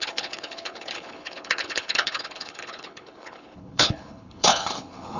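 Left-cut tin snips cutting a sheet-metal downspout: a fast run of crisp clicking snips for about four seconds. After that come two sharp knocks, the loudest sounds, about half a second apart.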